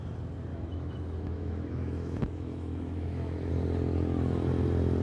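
Street traffic: a motor vehicle engine running steadily nearby, growing louder over the last two seconds.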